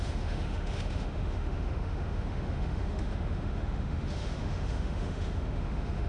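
1963 Massey Ferguson 35X's 2.5-litre three-cylinder diesel engine running steadily under load, pulling a two-furrow mounted plough through the soil, with a few short bursts of hiss over it.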